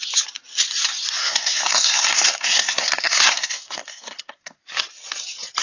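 Crinkly plastic trading-card pack wrapper being torn open and pulled apart by hand, a dense crackling that is heaviest for the first few seconds and then thins to scattered small crackles and clicks.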